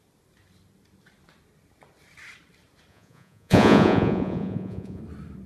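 A sudden, very loud outburst from a young male lion close behind the cage bars, about two-thirds of the way in, fading away over a couple of seconds.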